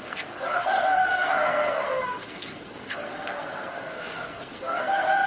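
A rooster crowing twice: one long crow in the first two seconds, and a second starting near the end.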